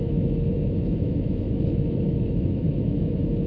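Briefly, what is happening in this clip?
Steady cabin roar inside an Airbus A320-214 descending on approach, from engine and airflow noise through the fuselage, with a faint steady hum.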